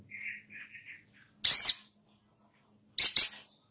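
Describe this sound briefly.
Male olive-backed sunbird singing.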